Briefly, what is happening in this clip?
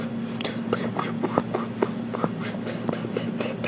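Typing on a tablet's on-screen keyboard.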